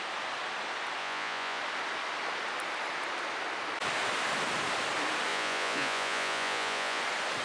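Steady outdoor rushing noise with no distinct events, stepping up louder at a cut about four seconds in.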